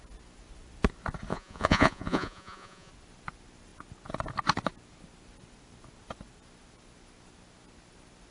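Knocks and clatter of someone moving about on metal tube scaffolding and its boards, in two short bursts about half a second in and about four seconds in.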